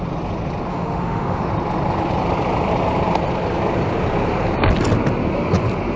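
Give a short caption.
Steady low rumble of a double-decker bus's engine close by, slowly growing louder.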